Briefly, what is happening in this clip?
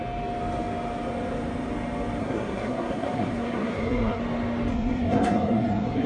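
Kone elevator car descending: a steady two-tone hum from the car's drive and ventilation fan, with about five short single beeps spread out as it passes floors, and a few faint clicks.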